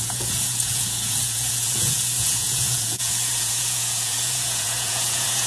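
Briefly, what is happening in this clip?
Butter and sugar sizzling in a nonstick frying pan, stirred with a silicone spatula.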